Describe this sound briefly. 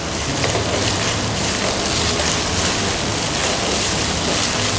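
Red curry paste frying in hot oil in a wok while being stirred.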